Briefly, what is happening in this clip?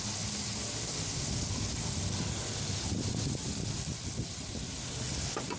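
Squid rings and shrimp sizzling in oil in a frying pan over a gas flame: a steady hiss over a low rumble.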